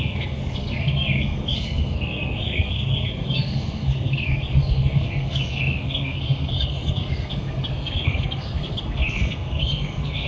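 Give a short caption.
Many wild birds chirping and singing together in a dense, unbroken dawn chorus, over a steady low hum.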